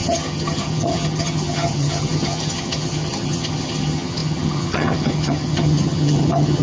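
Minced garlic sizzling in oil in a nonstick wok while a spatula stirs and scrapes it, with small crackles throughout and a sharp knock about four and a half seconds in.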